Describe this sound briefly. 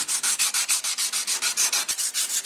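Sandpaper rubbed by hand against a part in repeated back-and-forth strokes.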